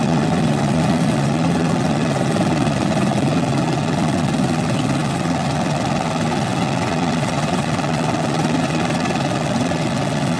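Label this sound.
helicopter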